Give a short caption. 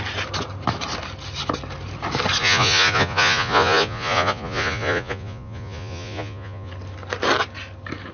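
Cardboard packaging being opened and handled by hand: tearing, scraping and rustling with scattered small knocks and clicks.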